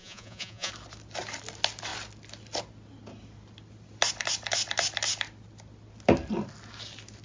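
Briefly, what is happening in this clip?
Butter-clay slime with a snow fizz layer being stretched, pulled apart and pressed by hand: scattered soft clicks, pops and tearing crackles.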